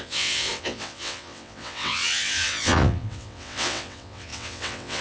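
Rustling noise, then a single loud thump about three seconds in, typical of a wooden door banging shut.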